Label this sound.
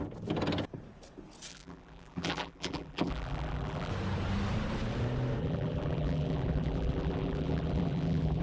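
outboard motor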